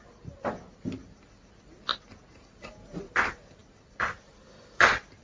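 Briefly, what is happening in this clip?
A plastic bottle handled at a table.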